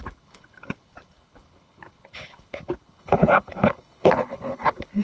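Handling noise of a phone being pushed in among plastic Lego bricks: a few light clicks at first, then a dense run of plastic clatter, scrapes and knocks, the loudest sharp knock about four seconds in.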